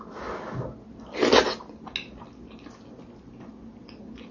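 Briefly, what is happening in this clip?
A man eating braised pork leg with his hands: chewing and biting sounds.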